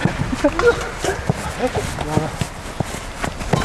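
Soccer balls being kicked on volleys and bouncing on artificial turf: a series of sharp thuds, the loudest near the end, with quiet voices in between.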